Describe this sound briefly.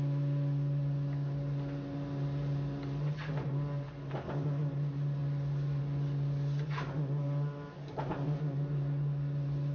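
A high-pressure drain jetter running under pressure: a steady loud hum.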